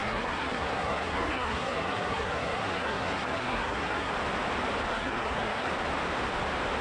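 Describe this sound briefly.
Heavy rain falling, a steady, unbroken hiss.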